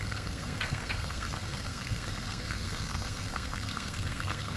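Short ribs and garlic cooking in the last of their reduced water in a pot, bubbling and sizzling steadily with small scattered pops: the cooking water has almost boiled away.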